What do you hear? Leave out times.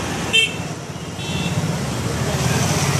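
Road traffic with a steady engine and road rumble.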